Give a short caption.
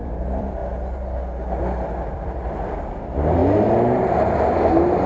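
Lada Niva 4x4 engine revving hard under load in mud, the revs rising and falling in two long spells with a lull between.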